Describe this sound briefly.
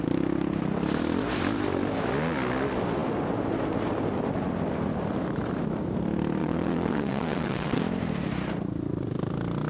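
Off-road dirt bike engine running under load on a trail ride, its pitch rising and falling over and over as the throttle is worked, with scraping noise over it.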